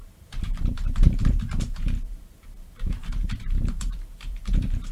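Typing on a computer keyboard: irregular runs of key clicks with soft thumps, pausing briefly about halfway through.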